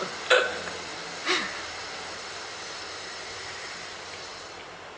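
Three sharp crunching sounds in the first second and a half as a crisp, cheese-filled sandwich biscuit is bitten, then a steady background hiss.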